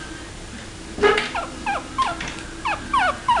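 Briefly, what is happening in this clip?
Young puppy whimpering.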